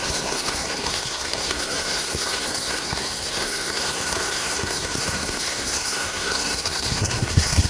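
Stick-welding arc on steel crackling and sizzling steadily as the electrode burns, with a few low bumps near the end.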